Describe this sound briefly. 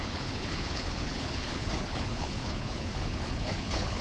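Double-stack intermodal well cars of a freight train rolling past: a steady rumble of steel wheels on rail with clickety-clack over the rail joints.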